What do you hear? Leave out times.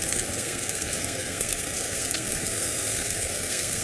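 Wagyu beef patties and a thick onion slice sizzling in olive oil in a frying pan.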